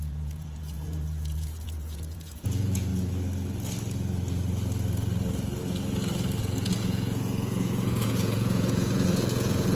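Hose water spraying against bus windows over a low engine hum for about three seconds, then an abrupt cut to a gas push lawn mower's engine running steadily and close.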